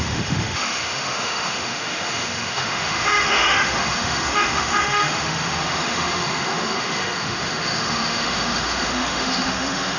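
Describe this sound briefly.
Road traffic.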